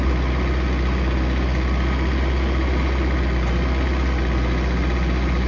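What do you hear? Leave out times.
Ditch Witch ride-on trencher's engine running steadily, loud and close, with a deep even hum that does not change.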